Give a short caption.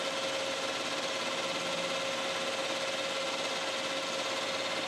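Manual metal lathe running, its spindle turning a steel shaft, with a steady motor-and-gear hum and one held whine.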